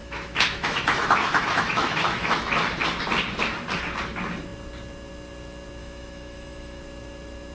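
Audience applause for about four seconds, starting about half a second in and dying away, over a steady mains hum from the sound system.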